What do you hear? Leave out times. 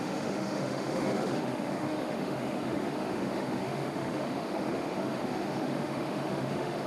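Steady cabin noise of a Boeing 787-9 airliner in flight.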